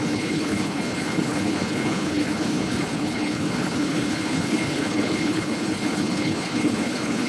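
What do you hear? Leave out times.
Inside the cabin of a Boeing 777-300ER taxiing on the ground.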